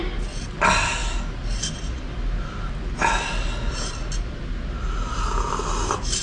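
A man sipping coffee from a tumbler, with short slurps and breaths out after the sips, several noisy sounds every second or so.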